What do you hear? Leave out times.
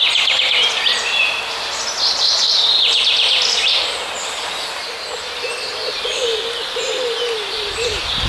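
Several songbirds singing and chirping in a busy chorus of short calls and trills, over a steady outdoor hiss, with irregular low rumbles of wind on the microphone.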